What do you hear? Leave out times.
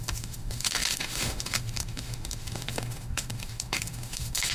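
Blocks of magnesium carbonate gym chalk snapped and crushed by hand, close up: many quick, crisp cracks and crumbling crunches.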